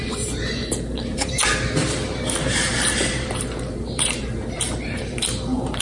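Chewing a mouthful of sushi roll: soft wet mouth clicks scattered through, the sharpest about one and a half seconds in.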